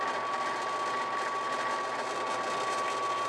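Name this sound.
drill press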